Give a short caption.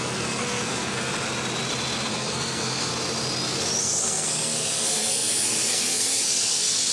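John Deere pro stock pulling tractor's turbocharged diesel running flat out while dragging the sled.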